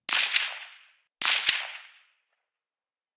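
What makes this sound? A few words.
rifle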